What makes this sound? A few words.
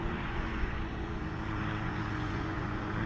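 aircraft engine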